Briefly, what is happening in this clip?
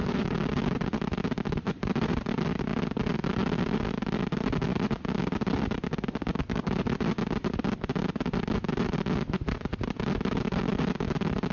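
Dense, continuous barrage of firework shells firing from mortar tubes at close range, launch bangs following one another with no pause: the closing finale of a pyrotechnic display.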